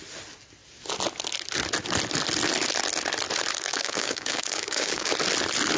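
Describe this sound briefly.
Plastic biscuit packet crinkling as it is handled.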